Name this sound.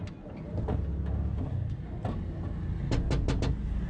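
vehicle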